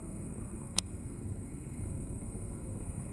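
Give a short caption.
Steady high-pitched drone of insects over a low rumbling background.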